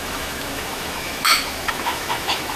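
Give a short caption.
A small dog licking ice cream off a metal spoon and smacking its lips. About a dozen short, wet clicks come at irregular intervals.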